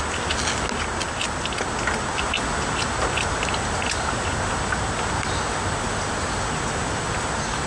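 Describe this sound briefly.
A kitten chewing raw catfish.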